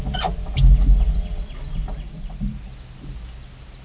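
A brief splash or two as a released bass is dropped back into the lake, over a low rumble of wind on the microphone.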